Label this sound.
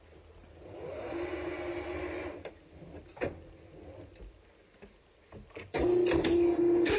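paper cutter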